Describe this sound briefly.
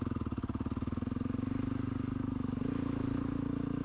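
A vehicle engine running steadily throughout, its note breaking off briefly a few times.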